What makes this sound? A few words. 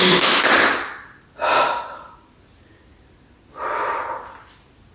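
breathing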